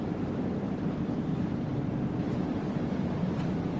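Steady rushing background noise with a low hum underneath, and one faint tick near the end.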